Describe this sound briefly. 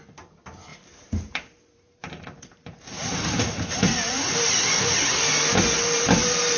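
Cordless drill driving a screw through a sheet-metal heat shield into the wall.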